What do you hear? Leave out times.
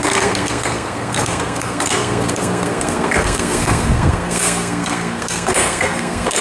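Plastic loop handle and aluminium shaft tube of a pole saw clicking and knocking as they are handled and slid together by hand, irregular small taps over a steady low hum.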